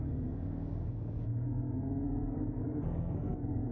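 Motor vehicle engine running steadily, its pitch shifting slightly a couple of times, with a brief rush of noise about three seconds in.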